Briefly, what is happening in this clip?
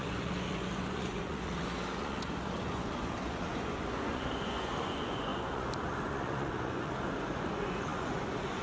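Steady road traffic noise.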